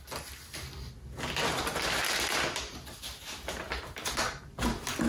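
Packing material being handled in a plastic pistol case: a plastic bag crinkling and egg-crate foam rustling, loudest in the middle, followed by a few light clicks and knocks against the case near the end.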